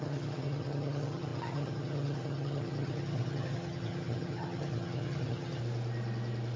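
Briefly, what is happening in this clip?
A steady, low mechanical hum, like a motor running without a break.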